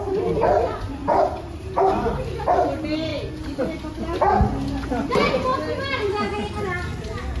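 A dog barking repeatedly, a little under two barks a second, through the first half. A single sharp crack comes a little after the middle, then voices.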